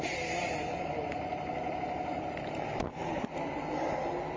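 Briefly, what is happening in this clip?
A steady vehicle engine hum under indistinct voices.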